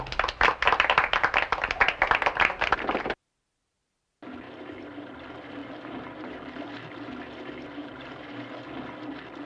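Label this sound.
toilet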